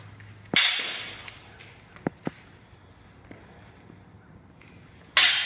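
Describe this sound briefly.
Practice longsword blades clashing during zornhau strikes.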